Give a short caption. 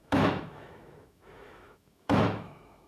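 A Japanese-style pull saw cuts the kerfs of a half-lap joint in a hardwood board, making rasping saw strokes.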